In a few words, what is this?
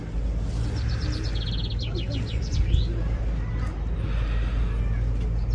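bird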